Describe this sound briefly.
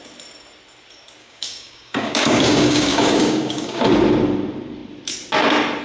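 Hands handling a flexible plastic push-shower hose and its metal fittings at a chrome wall valve: a run of rubbing and clattering noises with light metallic clinks.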